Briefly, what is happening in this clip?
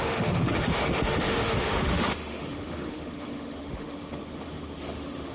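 Volvo EC290B LC excavator's diesel engine running under hydraulic load while it loads a dump truck, with knocks and thuds as the bucket and soil hit the steel truck bed.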